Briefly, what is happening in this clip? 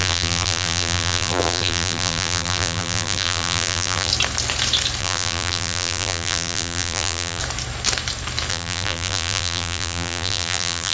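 Beaten egg frying in oil in a wok: a quiet sizzle with scattered small crackles, slowly dying down.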